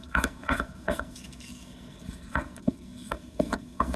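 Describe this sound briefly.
A handheld sharpening block rubbed in quick back-and-forth strokes along a small steel knife blade.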